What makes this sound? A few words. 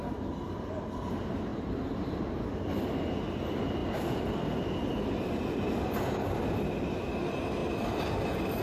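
subway train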